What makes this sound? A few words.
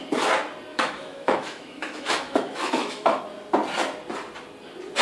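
trowel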